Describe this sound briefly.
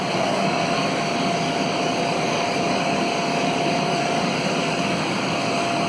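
Electric air blowers running steadily: an even rushing hum with a constant mid-pitched whine.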